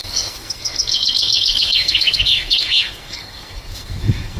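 A small songbird sings a fast run of chirps, roughly eight a second, that drops in pitch over about three seconds.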